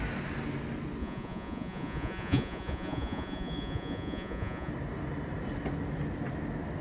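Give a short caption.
Cologne light-rail car running on its tracks, with steady rumble and a low motor hum.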